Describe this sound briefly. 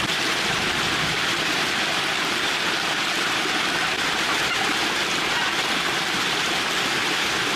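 Heavy rain falling steadily, a dense, even hiss.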